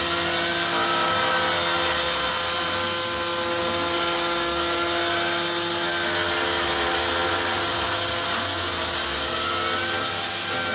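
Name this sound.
CNC router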